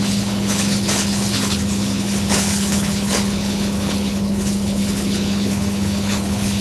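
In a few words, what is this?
electric arc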